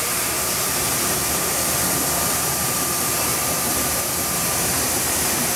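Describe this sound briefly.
OKK HM100S horizontal machining center milling an aluminium housing with coolant running: a steady hiss of cutting and coolant spray over the running spindle, with a faint high tone that comes and goes.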